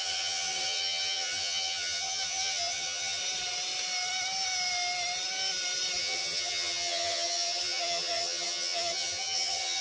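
Air-powered rotary tool with a brush head spinning with a steady high whine and a hiss of exhaust air, its pitch sagging briefly a few times as it is pressed in. It is scrubbing baked-on oil sludge off an engine's cylinder head, breaking it down into small pieces.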